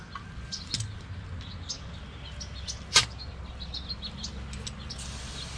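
Compressed-air chuck held on the valve stem of a flat tube-type car tyre, filling it with a faint steady hiss, a sharp click about two and a half seconds in and a loud hiss starting right at the end.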